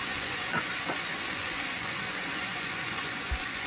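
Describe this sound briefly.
Minced pork frying in oil in a wok: a steady sizzling hiss.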